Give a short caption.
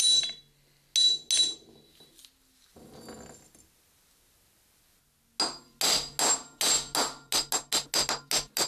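Metal blows ringing on a rusty cast-iron vise as it is knocked apart: about six sharp strikes.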